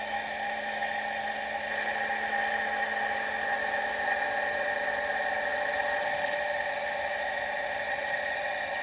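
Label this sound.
water pump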